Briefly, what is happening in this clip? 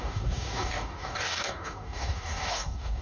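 Laser-cut steel panels of a S'more folding fire pit clinking, scraping and clanking against each other as they are unfolded and slotted together.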